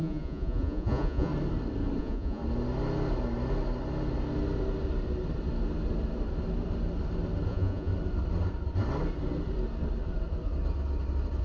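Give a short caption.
Procharger-supercharged V8 of a C6 Corvette Grand Sport, heard from inside the cabin.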